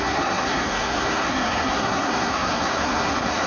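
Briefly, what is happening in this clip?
Lefant M210B robot vacuum cleaner running across a hard floor: a steady whirr from its suction fan and brushes, with a faint thin high whine.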